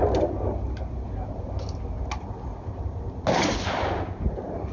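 A single shotgun shot at a clay target about three and a half seconds in, its sound trailing off over about a second.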